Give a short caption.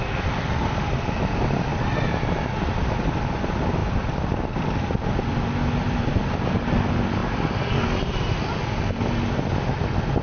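Motorcycle running steadily under way, its engine drone mixed with wind rushing over the microphone.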